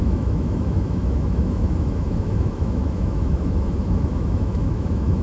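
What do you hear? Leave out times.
Steady road and tyre rumble with engine noise, heard inside a car's cabin while driving.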